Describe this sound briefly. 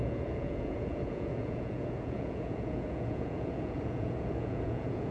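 Busan Metro Line 1 thyristor-chopper electric train, heard from inside the car.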